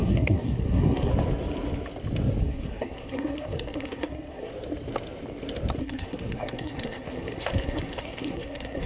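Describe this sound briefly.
Mountain bike riding a dirt singletrack trail.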